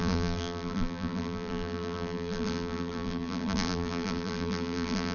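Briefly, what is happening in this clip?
Hydraulic scrap metal baler running as its ram pushes a compressed bale of scrap sheet metal out of the chamber: the motor and hydraulic pump hum steadily at one pitch.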